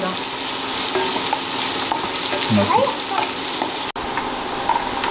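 Sliced onions frying in hot oil in a biryani pot, sizzling steadily while being stirred, with scattered clicks of the spoon against the pot. The onions are being sautéed toward a caramelised brown.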